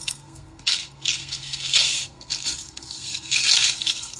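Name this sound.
metal chain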